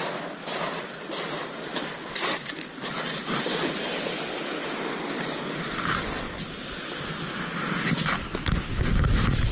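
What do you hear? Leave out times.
Crunching of pebbles underfoot on a shingle beach in irregular steps, over a soft wash of small waves.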